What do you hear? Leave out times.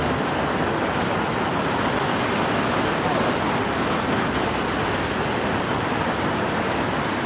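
Steady hiss of traffic on a rain-wet street, with tyres swishing on the wet road.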